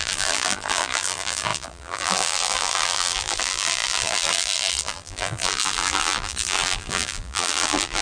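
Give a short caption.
Paper rustling and crackling as large sheets of paper are handled, with many small irregular clicks and rubs.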